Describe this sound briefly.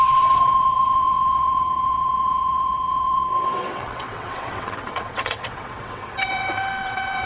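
Chevy Express instrument-cluster warning chimes.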